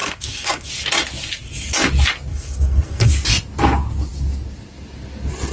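Scissors snipping through a paper sewing pattern: a run of short, crisp snips about three a second, thinning out and going quieter about three and a half seconds in.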